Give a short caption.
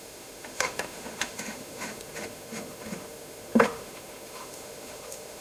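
Scattered clicks and knocks of hand assembly: a screwdriver working the small screws of a metal end plate on the actuator while the part is handled on a wooden workbench.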